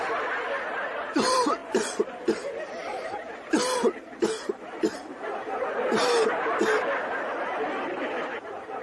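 A person coughing: short, sharp coughs in quick groups, bunched around one and a half, three and a half to four and a half and six and a half seconds in, over a steady background murmur.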